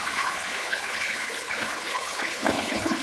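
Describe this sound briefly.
Flush of a toilet with a 1.6-gallon-per-flush Peerless Pottery tank on an elongated bowl. A knock and a few light clicks come first.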